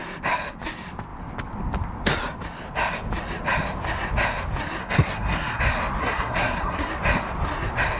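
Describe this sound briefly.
Runner breathing hard in rhythmic pants on a fast tempo run, with the even beat of running footfalls on an asphalt path.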